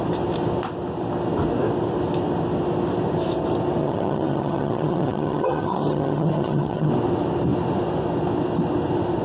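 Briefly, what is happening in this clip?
A steady mechanical hum with a constant low tone, broken by a few scattered clicks and knocks.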